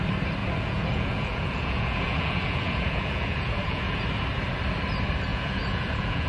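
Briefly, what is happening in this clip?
Steady low rumble of a twin-engine jet airliner's engines as it rolls along the runway, mixed with passing road traffic, slowly easing off. A faint high chirp repeats over the top.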